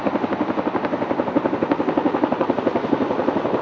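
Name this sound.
helicopter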